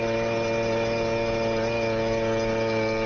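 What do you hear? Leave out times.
Puch moped's small two-stroke single-cylinder engine running at steady speed while riding, heard close up from the moped itself as a steady buzzing drone.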